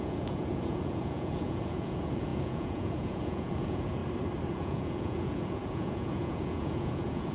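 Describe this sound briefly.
Steady cabin noise inside a jet airliner in flight: the constant drone of the engines and airflow, deep and even throughout.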